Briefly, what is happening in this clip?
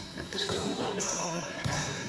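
Basketball being dribbled and bounced on an indoor court floor, irregular sharp thuds throughout, echoing in a large sports hall, with players shouting in the background.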